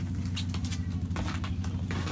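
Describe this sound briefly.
Light, scattered pattering and scratching of kittens' paws and claws on a bare floor as they play, over a steady low hum.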